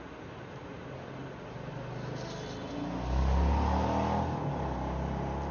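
A motor vehicle's engine running close by, swelling to its loudest about three and a half seconds in and then slowly easing off, as of a vehicle passing.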